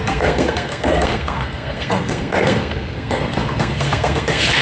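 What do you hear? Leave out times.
Typing on a laptop keyboard: faint, irregular key taps.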